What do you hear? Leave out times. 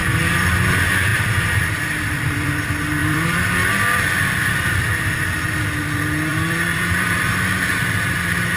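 Snowmobile engine running under way, heard from on board over a steady rushing hiss, its pitch climbing and dropping several times as the throttle is opened and eased.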